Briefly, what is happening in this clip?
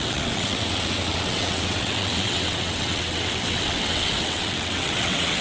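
Waterjet drives of a SeaStreak high-speed ferry churning the wake at the stern: a steady rush of foaming water over a low engine hum, with wind buffeting the microphone.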